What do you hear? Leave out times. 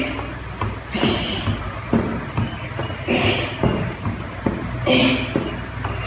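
A woman breathing hard from exertion.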